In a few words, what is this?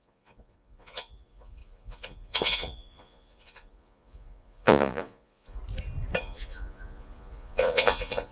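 angle grinder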